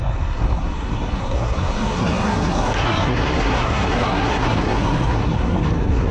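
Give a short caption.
Heavy wind buffeting the microphone over the steady rumble of a boat running at speed, with water noise.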